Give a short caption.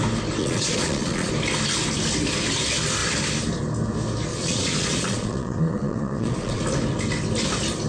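Clothes being hand-washed in a plastic tub of soapy water: irregular splashing and sloshing as wet fabric is scrubbed, squeezed and lifted out of the water.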